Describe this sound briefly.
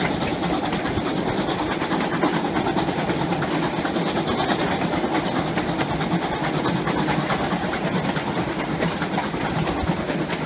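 Narrow-gauge passenger train running on the rails, heard from the open side of a moving car: a steady rush of wheel and track noise with fast clicking.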